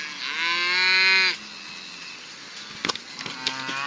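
Cattle mooing: one long moo about half a second in, and another starting near the end, with a few faint clicks around three seconds in.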